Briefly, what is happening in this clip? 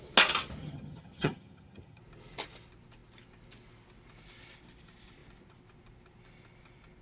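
Cardboard hobby boxes being handled, slid and set down on a table: scattered knocks, scrapes and rustles in two bursts.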